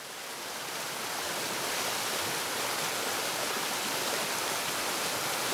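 A waterfall's water falling and rushing as a steady roar. It begins suddenly in the first moment and grows slowly louder.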